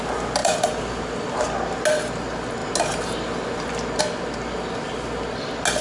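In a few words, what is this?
spoon and pot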